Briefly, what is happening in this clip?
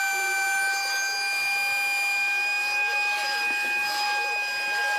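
DeWalt thickness planer motor running with a steady high-pitched whine, sagging briefly in pitch and recovering a few times as it takes load.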